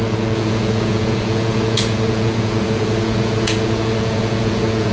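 A 6-amp plastic rocker switch on a wired electrical board clicks twice as it is switched, about two seconds in and again under two seconds later. A steady low hum runs underneath.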